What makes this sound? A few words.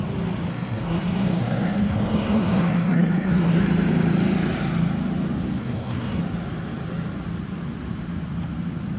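insects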